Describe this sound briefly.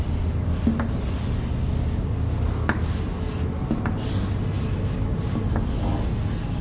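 Chalk scratching across a chalkboard in a series of strokes with short pauses between them, with a few sharp ticks as the chalk strikes the board.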